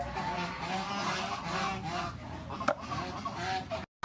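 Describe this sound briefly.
Cleaver chopping cow leg on a wooden chopping board.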